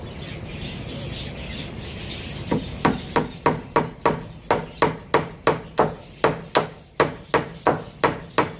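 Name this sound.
hammer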